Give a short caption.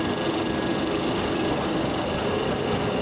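PP woven-bag pelletizing line running: a loud, steady mechanical din from the extruder's electric drive motor and gearbox and the pellet cutter.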